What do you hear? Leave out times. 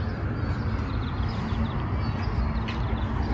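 Birds chirping, many short calls over a steady low rumble.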